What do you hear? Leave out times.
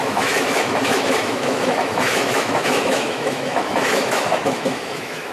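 Japanese commuter electric train passing close by over a level crossing, its wheels clattering over the rail joints in a clickety-clack.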